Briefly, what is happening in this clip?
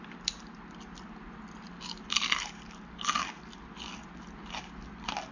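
Chewing crisp deep-fried hairtail.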